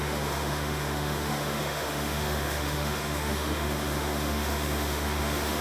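Paddlewheel boat's motor running with a steady low drone that drops away at the very end.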